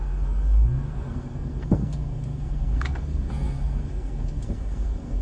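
Car engine idling, heard from inside the cabin, picking up briefly about half a second in as the car creeps forward; a few light clicks and knocks inside the car.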